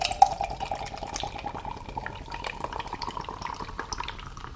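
Beer poured from a can into a stemmed glass: a steady stream of liquid whose pitch rises as the glass fills.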